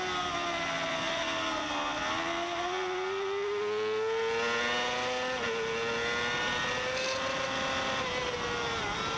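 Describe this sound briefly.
Yamaha R6's inline-four engine at race speed, heard from on board. The engine note climbs and falls with the throttle.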